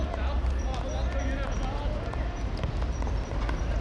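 Football players shouting and calling to each other on the pitch, with scattered sharp thuds of the ball being kicked and of running feet, over a steady low rumble.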